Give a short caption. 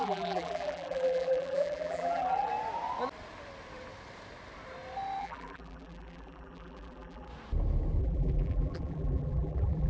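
An emergency-vehicle siren wailing.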